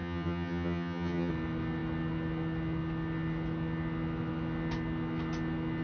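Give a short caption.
Airliner cabin noise during the climb: the underwing jet engine's steady drone and rushing airflow, with a constant hum of several pitches. A few faint clicks come through from inside the cabin.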